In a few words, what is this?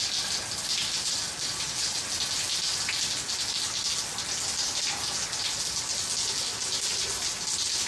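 shower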